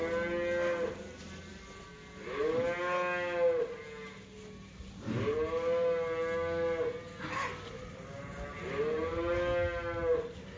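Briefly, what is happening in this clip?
Young beef cattle mooing in a shed.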